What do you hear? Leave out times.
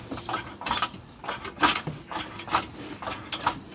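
Trolley jack being pumped by its long handle to lift a car.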